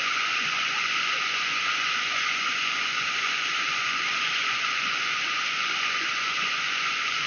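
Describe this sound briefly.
Steady, even hiss with nothing else happening: the background noise of the room and sound system during a silent pause.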